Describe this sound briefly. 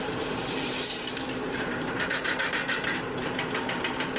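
Steady hiss of a pot of water on the boil.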